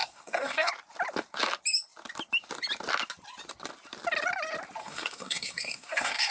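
A cardboard box being handled and its packing tape pulled and ripped open, a run of scratchy tearing and rustling, with high children's voices chattering in between.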